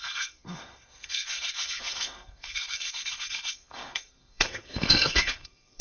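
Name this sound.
brake shoe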